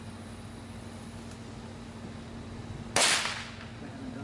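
A single sharp firework bang about three seconds in, dying away within half a second, over a steady low hum.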